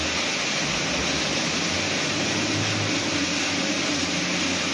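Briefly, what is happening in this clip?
Steady, even machine noise: a constant hiss with a low hum underneath.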